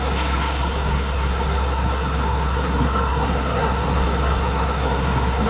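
Kubota DC-105X rice combine harvester's diesel engine running steadily, a constant hum over a strong low drone, as the tracked machine crawls through deep paddy mud.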